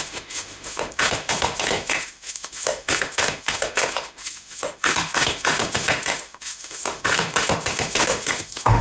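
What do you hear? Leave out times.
A Santa Muerte tarot deck being shuffled by hand: a steady run of quick, irregular card flicks and clicks.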